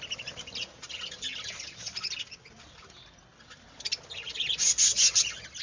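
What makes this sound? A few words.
budgerigar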